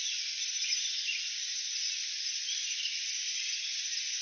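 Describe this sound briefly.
Forest ambience: a steady, high-pitched insect drone with scattered short chirps.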